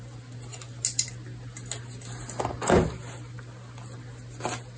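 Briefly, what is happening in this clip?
Scattered light clicks and taps of hands working loops on the pegs of a potholder weaving loom.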